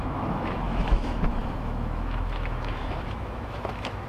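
Steady low outdoor rumble with a few faint knocks and clicks of the camera being handled and footsteps on concrete.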